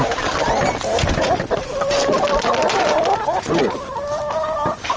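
A flock of backyard hens clucking over one another as they crowd around someone bringing treats. A few sharp knocks and a heavy thump about a second in break through the calls.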